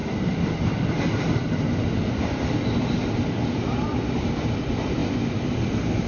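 Electric commuter train (KRL) moving along the platform: a loud, steady rumble of wheels and running gear on the track.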